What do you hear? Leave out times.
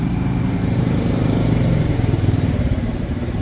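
A motorcycle engine running steadily throughout, its level swelling and easing a few times. Scattered light metallic clicks and taps of hand tools are heard over it.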